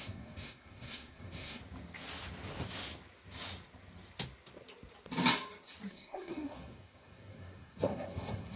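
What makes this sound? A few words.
broom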